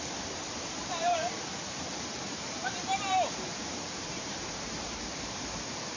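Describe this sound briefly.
River rapids rushing steadily over rocks.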